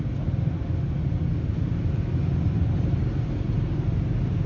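Steady low rumble of outdoor background noise, even and unbroken, with no distinct knocks or calls standing out.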